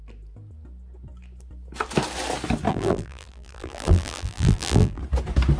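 Cardboard shoebox and paper packing being handled: rustling and scraping from about two seconds in, with two sharp knocks about a second apart near the end.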